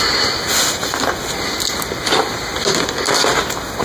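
Plastic parts of a transforming toy figure being handled, with faint rubbing and a few small clicks as pieces are pressed and snapped into place, most of them in the second half.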